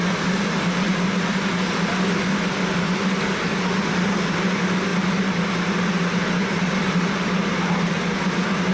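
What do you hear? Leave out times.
Passenger cars rolling past on the rails with a steady rumble.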